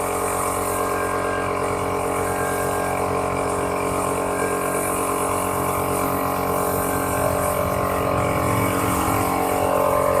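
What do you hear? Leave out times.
Steady mechanical hum of a motor running.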